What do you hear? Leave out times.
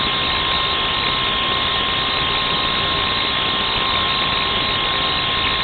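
Steady, unchanging hiss of static with a thin high hum running through it: the empty audio channel of an analog FPV video receiver's recording, not the truck's motor.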